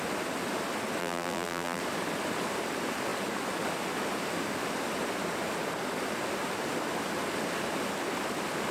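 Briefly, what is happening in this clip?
Rainforest stream running steadily, a constant, unbroken rush of flowing water.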